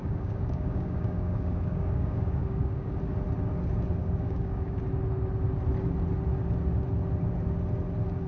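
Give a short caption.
Car engine droning steadily at highway speed with tyre and road noise, heard from inside the cabin.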